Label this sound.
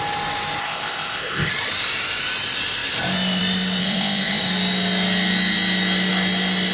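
milling machine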